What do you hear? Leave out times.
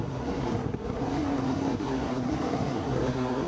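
A vehicle's engine running steadily at low speed while driving, a low hum that shifts pitch slightly a few times.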